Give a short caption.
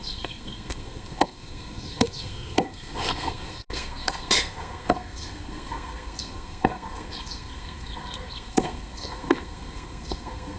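Cleaver chopping through a lizard carcass on a wooden chopping block.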